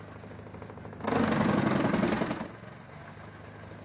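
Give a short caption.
Tractor-driven wood chipper running.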